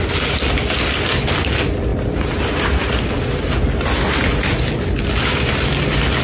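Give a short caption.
Irregular crinkling and rustling of wrapping material being handled and arranged by hand, with a few sharper crackles.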